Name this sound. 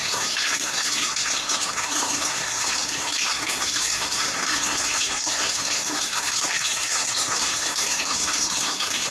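running water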